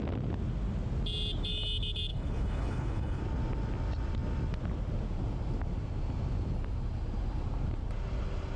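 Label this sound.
motorcycle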